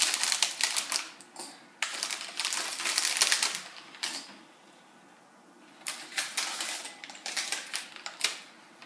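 Plastic snack bag crinkling as it is handled and tipped, with small hard snack pieces clicking as they drop into a bowl. Rapid crackling comes in runs, with a quieter stretch around the middle.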